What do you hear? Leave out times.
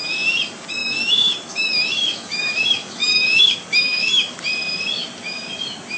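A bird calling nearby.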